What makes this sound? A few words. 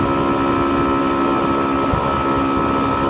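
motorcycle engine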